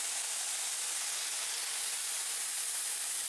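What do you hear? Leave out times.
Swordfish steaks sizzling on an electric grill plate, a steady hiss as the dry side of the plate browns the fish.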